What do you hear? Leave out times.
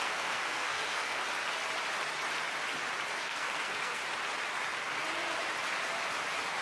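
Audience applause, steady and continuous, with a few faint short chirps over it.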